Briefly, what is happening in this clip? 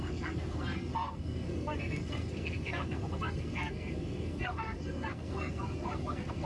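Steady low drone of a jet airliner's engines and airflow, heard inside the passenger cabin, with indistinct voices talking over it throughout.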